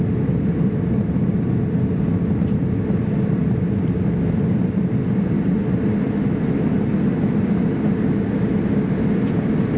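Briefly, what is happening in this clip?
Cabin noise inside a Boeing 787-9 in flight: a steady, loud drone of engines and airflow, with a low hum held underneath.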